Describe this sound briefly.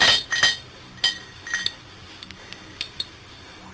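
Metal parts of a dismantled compressor knocking and clinking together as they are handled: several sharp knocks, some with a short ringing.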